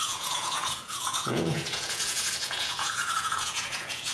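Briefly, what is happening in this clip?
Manual toothbrush scrubbing teeth in quick back-and-forth strokes.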